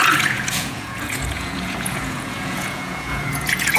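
A short splash of water from a steel tumbler onto ragi flour in an aluminium pressure cooker at the very start, as the pour ends. Then a steady faint background hum, and a brief noise near the end.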